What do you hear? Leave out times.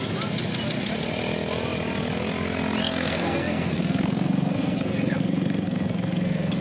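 Motorcycle and scooter engines running steadily, with a crowd of people talking over them.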